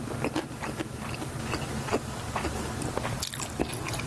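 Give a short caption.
A person chewing food close to the microphone, with many small irregular wet clicks and crunches, starting on a fried dumpling. A low steady hum runs underneath.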